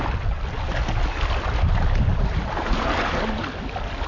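Wind buffeting the microphone in a steady low rumble, with lake water washing against the rocks; the noise swells a little twice.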